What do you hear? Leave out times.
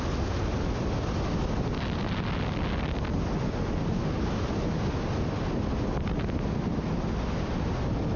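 Steady rush of airflow and wind on the microphone of a glider's onboard camera as it lands and rolls out on a grass field.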